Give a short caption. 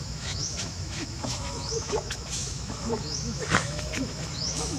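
Outdoor insect drone, steady and high.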